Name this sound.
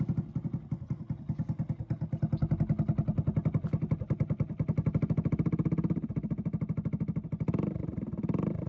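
motorcycle exhaust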